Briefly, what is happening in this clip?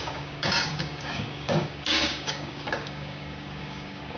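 A serving spoon knocking and scraping against a metal cooking pot as beef korma is spooned onto a layer of parboiled rice: scattered sharp taps.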